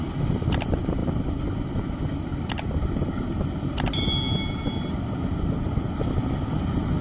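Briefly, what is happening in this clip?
Maxxi Bimo rice combine harvester running steadily at work in the field.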